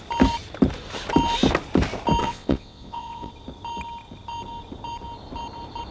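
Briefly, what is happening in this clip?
A bomb robot's countdown timer beeping.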